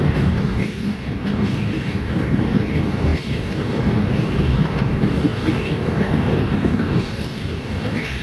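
Freight train of coal hopper cars rolling past at close range: a steady low rumble of steel wheels on rail, with a running patter of clicks as the wheels cross the rail joints.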